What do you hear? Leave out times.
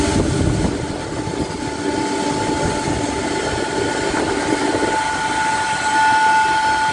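Holztek PRO-R4F four-head CNC nesting router running, its spindles giving a steady whine over dense machine noise as the heads work a wood panel.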